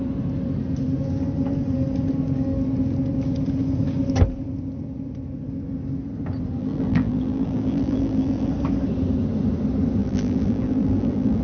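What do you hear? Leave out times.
Hyundai hydraulic excavator's diesel engine running steadily at a constant pitch as the bucket digs into the hillside, with scattered small clicks and knocks of stones and bucket.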